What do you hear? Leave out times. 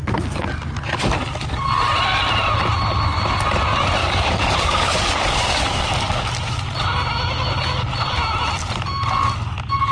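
Hosim RC truck's electric motor whining in spurts that rise and fall in pitch as the throttle is worked. Under it runs the rumble of the truck running over a wooded dirt track, with several sharp knocks as it bounces, picked up by a camera mounted on the truck.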